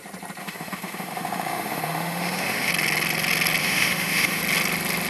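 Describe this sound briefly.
Wilesco D455 model steam engine getting up to speed on its first steam.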